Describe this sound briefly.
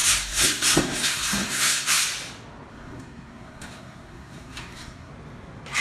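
Sandpaper scrubbed by hand against a painted wall in quick back-and-forth strokes, scraping off loose, peeling paint to prepare the wall for priming. The scrubbing comes in several spells, with short pauses between them.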